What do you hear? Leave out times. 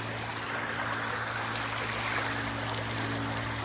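Stream water running over a shallow rocky riffle, a steady rushing noise. A steady low drone of held tones sounds underneath it.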